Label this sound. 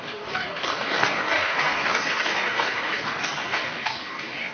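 applause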